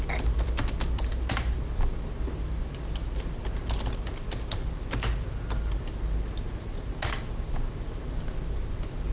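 Typing on a computer keyboard: scattered keystrokes, with a few sharper key clicks standing out.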